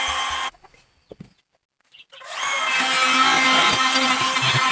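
Handheld trim router running as it routs the edges of wooden table-frame rails, a steady whine. The sound cuts out completely for about a second and a half soon after the start, then comes back and runs on steadily.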